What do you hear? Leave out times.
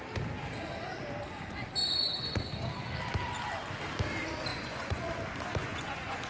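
A basketball being dribbled on an indoor court, its bounces sounding as scattered sharp knocks, under indistinct voices and shouts from players and spectators.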